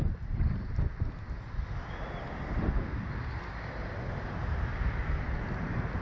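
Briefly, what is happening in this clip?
Wind rushing over an onboard camera's microphone as a Slingshot reverse-bungee ride capsule swings and flips in the air: a steady rushing noise with heavy low rumble.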